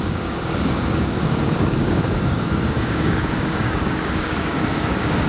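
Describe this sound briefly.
Motorcycle riding at steady road speed: engine running under an even rush of wind and road noise.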